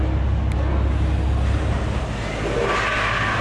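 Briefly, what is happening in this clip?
Outdoor machinery noise.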